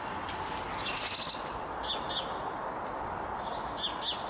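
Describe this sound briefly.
House sparrows chirping.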